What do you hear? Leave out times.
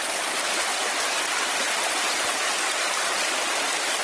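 Shallow rocky stream rushing steadily over stones, a constant even wash of water.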